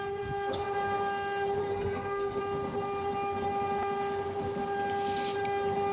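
Wood lathe running with a steady, high-pitched motor hum, over the rough scraping of a hand tool held against the spinning wooden workpiece.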